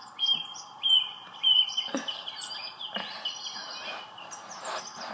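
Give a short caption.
Birds chirping.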